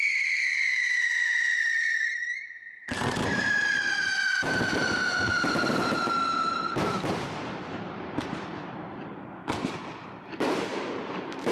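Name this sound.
fireworks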